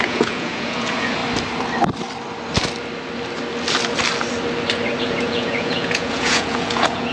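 A steady low hum, with scattered clicks, knocks and clinks of hand tools and parts being handled at an air-conditioning unit during a capacitor replacement. The loudest knocks come near the end.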